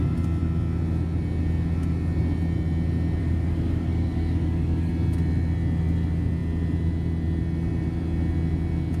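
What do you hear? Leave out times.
Boeing 737-700 cabin noise in the climb: a steady, unbroken drone of the CFM56-7B engines and rushing air, heard from inside the cabin, with a strong low hum and a few fainter steady higher tones.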